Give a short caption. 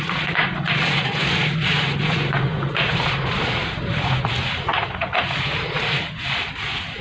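Texture paint roller rolled back and forth over the cement-textured surface of a speaker box: a rough, rasping rub with scattered sharp clicks.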